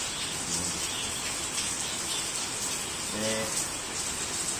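Steady rain falling, an even hiss, with a short voice sound about three and a half seconds in.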